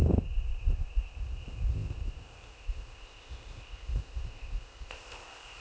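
Wind buffeting the microphone in an uneven low rumble, with a thin steady high whine underneath and one sharp click about five seconds in.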